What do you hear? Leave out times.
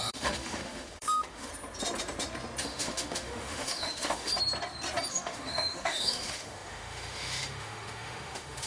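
Large Caterpillar crawler bulldozer clearing brush: the diesel engine runs under load while the steel tracks clank and squeak.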